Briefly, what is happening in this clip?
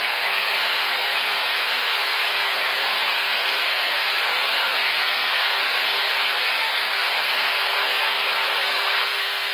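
Steady rushing hiss of air streaming past an Airbus A321neo's flight deck in high-speed flight, with a steady hum underneath.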